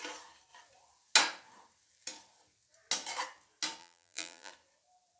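Metal ladle stirring and scraping dry, crumbly finger-millet (ragi) puttu in a metal pot. About six quick scraping strokes, each starting sharply and fading.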